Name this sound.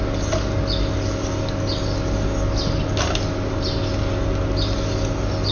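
spatula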